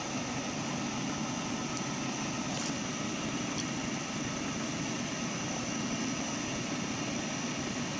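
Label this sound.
machine noise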